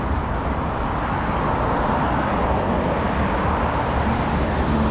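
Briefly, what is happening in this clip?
Steady traffic on a busy multi-lane city avenue.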